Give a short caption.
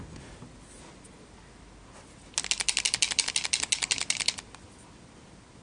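Paint pen being shaken.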